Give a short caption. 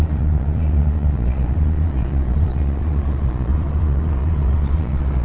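Steady low rumble of outdoor city-park ambience.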